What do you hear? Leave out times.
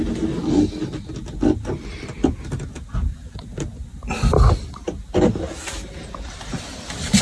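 Scattered light knocks and rustles of someone moving about in a small boat cabin and handling the phone.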